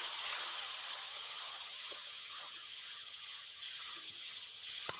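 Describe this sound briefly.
Water hissing and sizzling as it hits hot mustard oil and onion-spice masala in a kadai, sending up steam. The hiss is loud and steady. A splash of water is added at this stage to keep the spices from burning.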